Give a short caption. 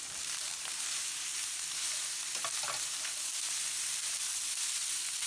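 Ground beef and chopped vegetables sizzling in a stainless steel skillet while a wooden spoon stirs them, with now and then a knock of the spoon against the pan.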